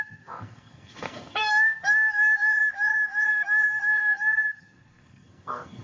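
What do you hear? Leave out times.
Male greater birds of paradise calling at their display tree.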